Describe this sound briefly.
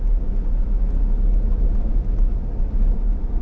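Vehicle driving along a paved backroad: a steady low rumble of engine and tyres on the road surface.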